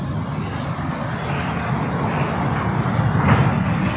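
Steady low rumble of a distant engine, growing slowly louder.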